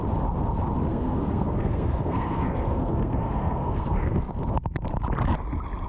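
Wind noise on the microphone of a camera held at the sea surface, with ocean water sloshing around it as a steady rush. About four and a half seconds in, the sound cuts out briefly a few times and then changes character.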